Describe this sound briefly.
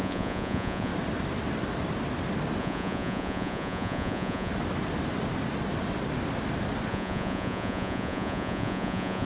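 Steady outdoor background noise, heaviest in the low end with a faint high hiss, like wind and rooftop machinery.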